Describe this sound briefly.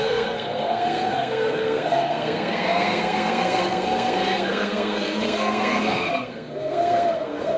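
Nissan S15 Silvia's turbocharged 2JZ-GTE straight-six revving up and down hard through a drift, with tyres squealing and skidding, heard from inside the cabin.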